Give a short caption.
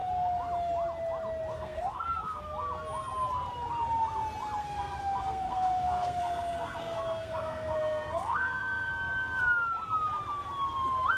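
Police vehicle sirens sounding together: one tone repeatedly jumps up in pitch and slowly falls.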